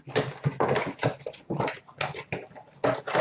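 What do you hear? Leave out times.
Plastic wrapping and cardboard of a hockey card box and its foil packs being torn open and crinkled by hand: irregular crackling and rustling.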